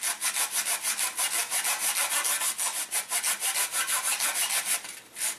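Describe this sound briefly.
Sandpaper rolled onto a carbon tail boom, rasping back and forth inside the rear opening of a wooden fuselage as it sands the opening out to size.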